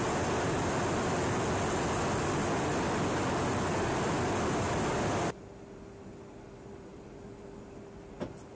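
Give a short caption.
Loud, steady rushing noise of jet aircraft in flight.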